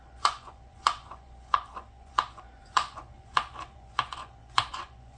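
Kitchen knife chopping a banana into slices, the blade knocking on a plastic cutting board in a steady rhythm of about ten cuts, a little under two a second.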